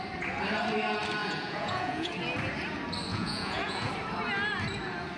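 A basketball bouncing on a hard court during play, a few separate knocks, under people shouting.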